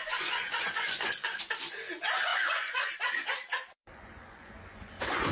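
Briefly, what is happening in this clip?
A person laughing over a run of short clicks and knocks.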